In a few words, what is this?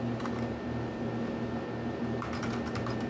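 computer keyboard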